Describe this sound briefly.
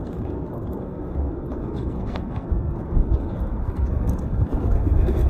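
Alexandrine parakeet cracking and nibbling seeds: scattered small clicks over a steady low background rumble.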